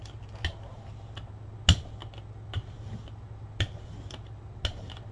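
Light, sharp dinging clicks, about one a second at uneven spacing, the loudest about two seconds in, over a low steady hum.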